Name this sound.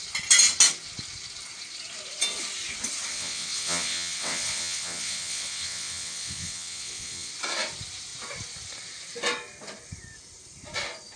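hiss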